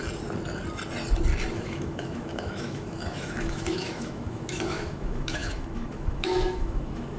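Metal spoon stirring a stainless steel saucepan of hot chicken stock and sweetcorn, scraping around the pan in repeated strokes.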